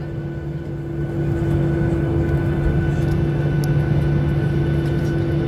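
Boeing 737-800's CFM56-7B jet engines heard from inside the passenger cabin while taxiing: a steady hum with several steady whining tones, growing louder about one and a half seconds in.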